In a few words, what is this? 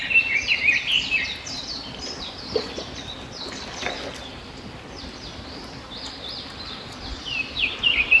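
bird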